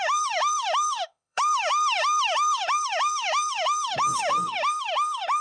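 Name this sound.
siren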